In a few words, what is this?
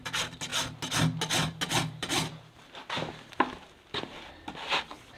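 hoof rasp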